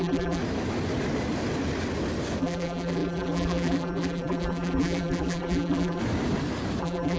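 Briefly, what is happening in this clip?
Mixed freight train's cars rolling past close by: a loud, steady rumble and clatter of steel wheels on the rails.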